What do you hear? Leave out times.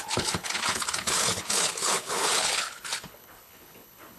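Hands laying self-stick vinyl floor tiles in a small foil-lined box: the backing paper rustles as it is peeled and handled.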